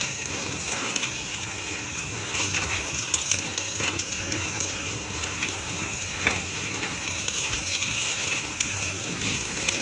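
Poha frying in oil in an iron kadhai over a medium gas flame: a steady light sizzle, with the scrape and soft knocks of a spatula stirring through it.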